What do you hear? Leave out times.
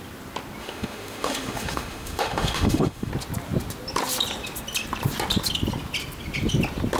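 Tennis ball struck by rackets and bouncing on a hard court during a rally: sharp knocks at irregular intervals.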